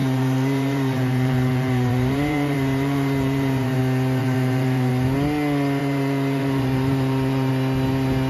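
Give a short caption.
Stihl MS880 two-stroke chainsaw on a Logosol F2 chainsaw mill running at full throttle under load while ripping a yew log lengthwise. The engine note holds steady with a few brief rises in pitch.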